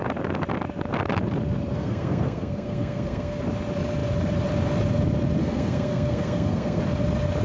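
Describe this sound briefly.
Wind buffeting the microphone of a phone on a moving motorbike, over the bike's engine and road noise.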